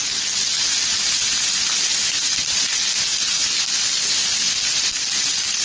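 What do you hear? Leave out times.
Sliced onions sizzling in a little hot oil in a pan, with a steady hiss, being fried until light pink. A metal spoon stirring them clicks and scrapes against the pan now and then.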